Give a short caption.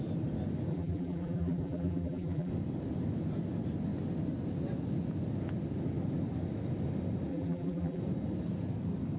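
Steady jet engine and airflow noise inside an airliner cabin beside the wing.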